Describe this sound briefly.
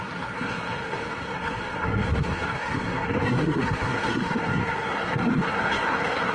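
Ride-on miniature railway locomotive hauling passenger carriages, approaching and passing close by: a steady engine hum at several pitches that grows louder as it nears.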